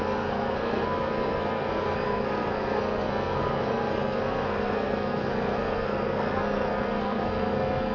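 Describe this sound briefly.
An engine running steadily at constant speed, a fixed droning hum that neither rises nor falls.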